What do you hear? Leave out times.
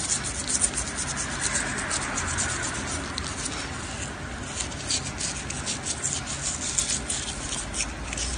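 Toothbrush bristles scrubbing and scraping on a cat's teeth as the cat chews at the brush.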